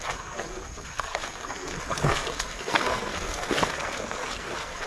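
Water splashing and dripping around a cast net that holds several large fish, a steady wet hiss with many short irregular splashes, a little louder about two to three seconds in.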